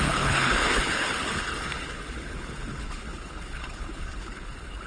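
Jet ski engine dropping off as it slows, its steady note fading out within the first second, leaving a faint low rumble and the hiss of water from the wake.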